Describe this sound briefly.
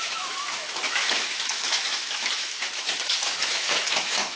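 Hailstorm: a dense hiss of hailstones pelting down, with many sharp clicks of stones striking hard surfaces.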